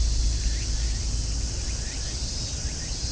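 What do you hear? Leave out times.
A steady chorus of cicadas, a continuous high buzz that holds without pause, over a low steady rumble.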